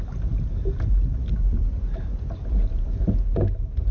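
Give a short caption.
Sea water slapping and sloshing against a plastic sit-on-top kayak's hull, with wind buffeting the kayak-mounted microphone into a heavy low rumble. Scattered knocks and clicks from fishing rod and gear being handled on the deck.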